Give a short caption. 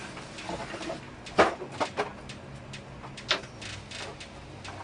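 Plastic clicks and knocks from an Epson L120 inkjet printer's casing as its top cover is worked loose and lifted off: a few sharp, separate clicks.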